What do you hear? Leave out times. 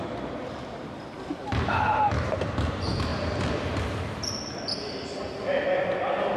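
A basketball bouncing on a wooden court, sharp knocks at irregular intervals, with voices of players and spectators in the sports hall around it.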